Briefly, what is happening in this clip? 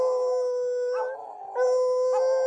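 Beagles howling.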